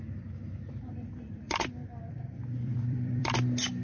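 A puppy licking a hard lollipop: three sharp wet smacks, one a little under two seconds in and two close together near the end, over a low steady hum.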